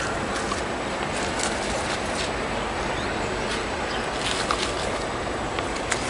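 Kitten's claws scratching and clicking on olive-tree bark among rustling leaves: scattered short, sharp scratches over a steady outdoor background hiss.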